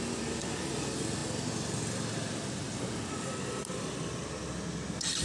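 Bajaj motorcycle engine running steadily at idle, growing louder and rougher about four and a half seconds in.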